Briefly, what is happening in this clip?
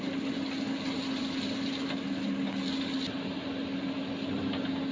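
JCB 3DX backhoe loader's diesel engine running steadily as it works thorny bamboo, with scattered sharp cracks and snaps of bamboo canes breaking.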